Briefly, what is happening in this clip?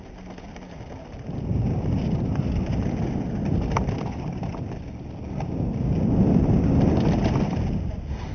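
Mountain bike riding a dirt trail: wind rumble on the camera microphone and tyres rolling over dirt, swelling and fading.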